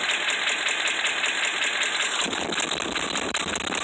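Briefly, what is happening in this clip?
Dodge Ram 5.7-litre Hemi V8 idling with a rapid, steady knock from worn connecting-rod and crankshaft bearings.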